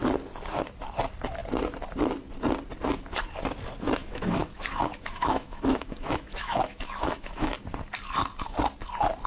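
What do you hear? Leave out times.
A person biting and chewing ice: a continuous run of loud, crackling crunches as the ice breaks between the teeth.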